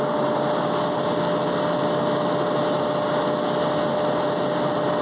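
Steady whir of a running machine with a constant mid-pitched hum, even and unchanging throughout.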